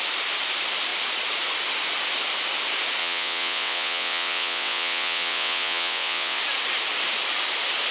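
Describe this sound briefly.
Whitewater rapids of a rocky river rushing steadily over boulders, an even hiss of churning water with no breaks.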